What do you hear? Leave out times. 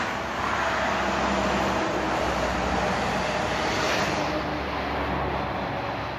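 Highway traffic.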